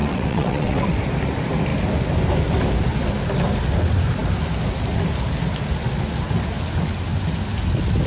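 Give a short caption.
Tram rolling along street tracks with heavy low rumble and wind buffeting on the microphone.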